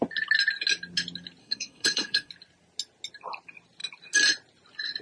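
Metal straw stirring ice in a glass of iced cold brew coffee, making scattered light clinks and ticks, with one louder, longer sound a little past four seconds in.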